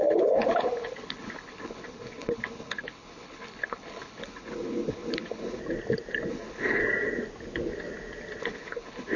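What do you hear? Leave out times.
Underwater sound heard by a submerged camera: scattered sharp clicks and crackles, with a few stretches of low bubbling gurgles.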